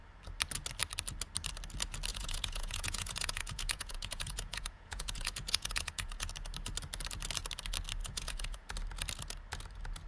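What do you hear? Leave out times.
Continuous typing on a low-profile chiclet-key computer keyboard: a dense run of light key clicks.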